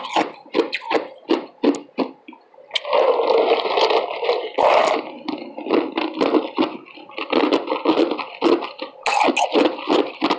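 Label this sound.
ice crunching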